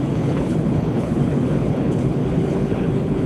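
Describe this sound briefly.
Steady in-flight cabin noise of an Airbus A319-131 with IAE V2500 engines: an even, low rush of engines and airflow, with a faint steady hum that comes and goes.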